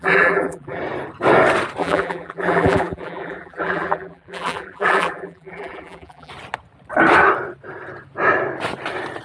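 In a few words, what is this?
breathing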